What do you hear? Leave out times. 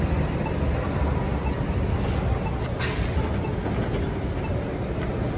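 Gillig hybrid-electric transit bus running past as it pulls through a turn, a steady low engine hum.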